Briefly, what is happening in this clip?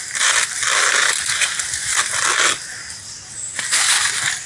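Dry bamboo leaves crackling and rustling as a bamboo shoot is dug out and hacked at with a bolo, with a few sharp knocks in between.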